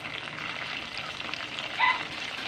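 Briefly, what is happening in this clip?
Chicken pieces deep-frying in hot oil with a steady sizzle.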